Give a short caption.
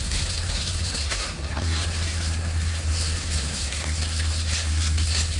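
Jets of a ground-level plaza fountain splashing and pattering onto wet paving stones, with a steady low rumble underneath.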